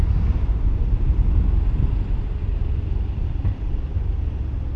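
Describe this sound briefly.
A car driving slowly along a street, its low engine and road rumble easing as it slows and stops.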